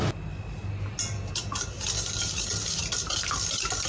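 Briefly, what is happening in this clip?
A utensil stirring and scraping in a mixing bowl.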